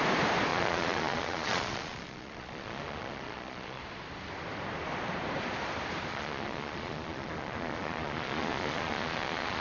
Liukuaicuo, Tamsui Dist., New Taipei City - Sound of the waves
Aircraft flying through, Sound of the waves
Zoom H2n MS+XY